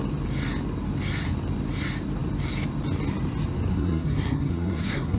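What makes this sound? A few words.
cat brushing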